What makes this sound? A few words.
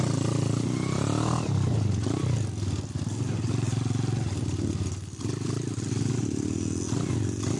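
motorcycle engine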